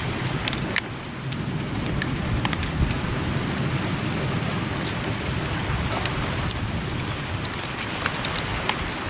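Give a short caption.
Steady rain pouring down through a thunderstorm.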